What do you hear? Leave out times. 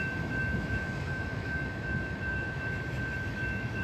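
Freight train's boxcars and tank cars rolling steadily past a grade crossing: a continuous low rumble of wheels on rail. A steady high tone sounds over it throughout.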